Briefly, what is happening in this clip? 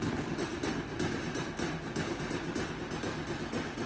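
A seated group of performers clapping and slapping in unison in a fast, steady rhythm of sharp strikes.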